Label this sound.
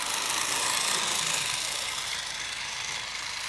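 toy train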